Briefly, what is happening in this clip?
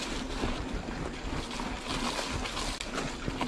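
Mountain bike being ridden over a rough trail: a steady rush of noise with frequent short rattles and clicks from the bike.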